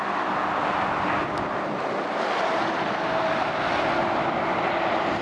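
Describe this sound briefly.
Continuous motorway traffic heard from above: tyres on the road surface and lorry diesel engines.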